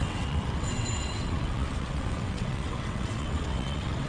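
Steady rumble of busy city street traffic.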